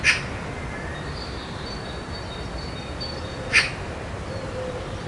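Male northern cardinal giving two sharp chip calls, about three and a half seconds apart.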